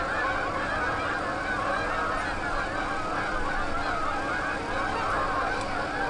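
A large flock of geese honking in flight, many calls overlapping into a continuous chorus.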